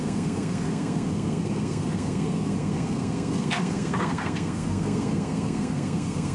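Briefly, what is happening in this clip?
JCB 3DX backhoe loader's diesel engine running steadily under digging load as the backhoe works the trench, with a few faint knocks from the bucket and arm.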